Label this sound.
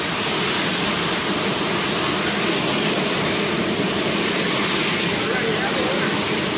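jet engine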